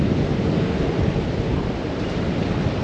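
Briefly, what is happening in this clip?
Steady rushing wind noise buffeting the microphone, a deep even rumble with no distinct events.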